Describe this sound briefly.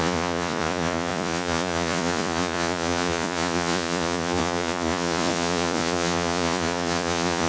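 Water splashing and cascading off a water-powered mill's waterwheel, a loud, steady rushing.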